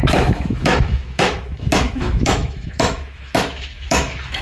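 Steady hammering: nine evenly spaced blows, about two a second, each with a short ring after it.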